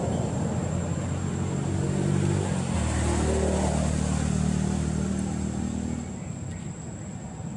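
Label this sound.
vehicle engine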